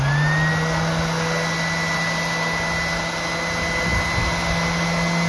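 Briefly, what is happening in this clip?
Sandpaper rubbed by hand in quick back-and-forth strokes over the bare metal handles of a pair of pliers.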